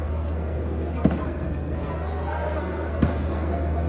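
Badminton rackets striking a shuttlecock in a rally: two sharp cracks about two seconds apart, over the steady hum and voices of a large hall.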